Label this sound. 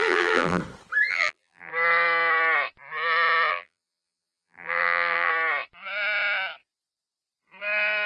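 horse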